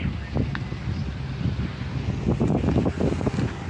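Wind buffeting the microphone: an uneven low rumble that gusts up more strongly about two and a half seconds in.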